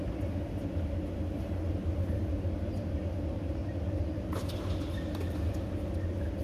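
A steady low rumble, with a few faint clicks about four and a half seconds in.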